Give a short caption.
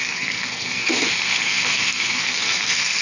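Sliced raw pork going into a hot wok of sautéed onion, tomato and garlic and sizzling in the oil.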